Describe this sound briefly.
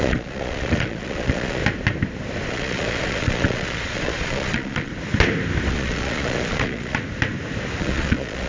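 Fireworks display.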